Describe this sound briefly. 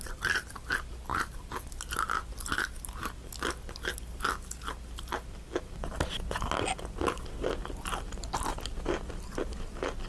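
Close-miked chewing and crunching of wet chalk mixed with clay paste.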